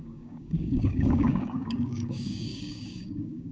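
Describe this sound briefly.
Scuba regulator breathing underwater.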